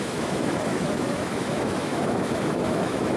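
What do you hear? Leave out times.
Sea surf breaking on the shore with wind on the microphone, a continuous rush of noise that swells and eases.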